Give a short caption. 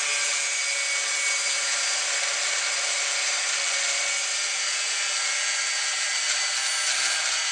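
Angle grinder with an abrasive cutoff disc cutting into a flat steel bar held in a vise, a steady grinding whine while roughing out a knife blank.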